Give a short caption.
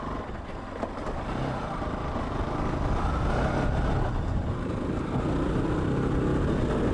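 Motorcycle engines running as the bikes ride along a rough dirt trail.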